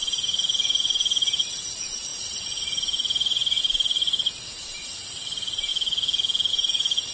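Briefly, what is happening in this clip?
Night crickets chirping.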